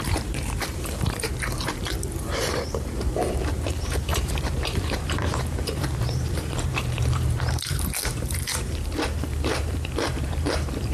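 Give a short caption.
Close-miked chewing of a mouthful of spicy fried rice.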